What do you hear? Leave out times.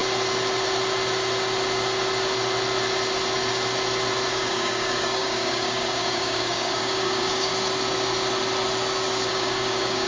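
DeWalt compact router spinning at steady speed on a CNC gantry while it cuts grooves in a sheet: a constant motor whine with a few fixed tones over a haze of cutting and airflow noise.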